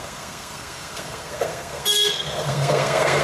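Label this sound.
pallet jack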